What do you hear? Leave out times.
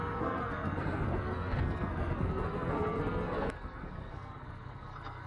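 Road vehicle noise.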